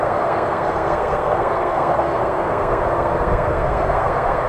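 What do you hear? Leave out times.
Steady, even outdoor background noise with a few faint, short high-pitched chirps and scratches on top.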